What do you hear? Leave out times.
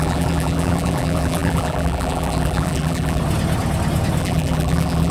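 Cadillac DeVille convertible's big-block V8 idling steadily.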